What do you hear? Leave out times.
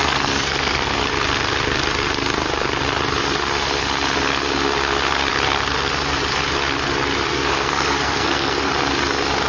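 Helicopter turbine and main rotor running, with a high steady turbine whine.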